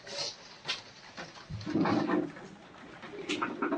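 Pigeon cooing: a low call about two seconds in and a softer one near the end, with scattered light clicks and rustles.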